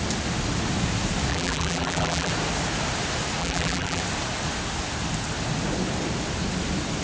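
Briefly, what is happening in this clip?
Steady rain of a thunderstorm, with low rumbles of thunder swelling and fading now and then.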